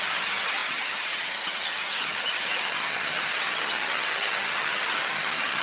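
Steady hiss of wind through pine trees, with a few faint bird chirps about two seconds in.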